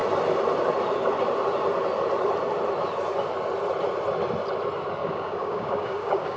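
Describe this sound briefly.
Passenger train running by on the track and moving away, its rolling rumble and wheel clatter fading steadily. A steady tone runs through the noise.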